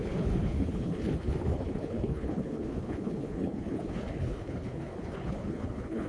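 Wind buffeting the microphone over a steady low rumble of a watercraft running across choppy lake water.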